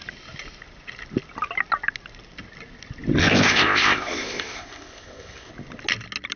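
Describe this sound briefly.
Diver breathing on a scuba regulator, heard underwater.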